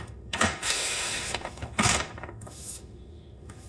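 Sliding-blade paper trimmer cutting a strip of card: a sharp click as the blade carriage is pressed down, about a second of scraping as it slides along the track through the card, then another sharp click about two seconds in.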